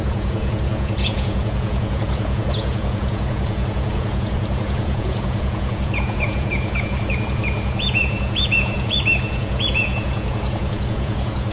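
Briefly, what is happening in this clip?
A boat's engine runs steadily with a low, evenly pulsing drone.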